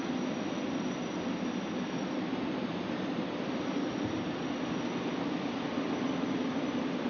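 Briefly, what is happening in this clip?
Steady rumbling ambience of a large warehouse store.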